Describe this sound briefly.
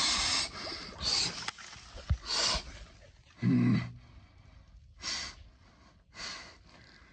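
Ice water and ice cubes sloshing as a man lowers himself into an ice bath.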